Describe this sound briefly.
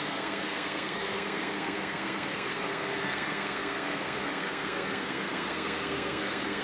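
Irizar i6 coach's diesel engine running at a steady idle, an even hum with no revving.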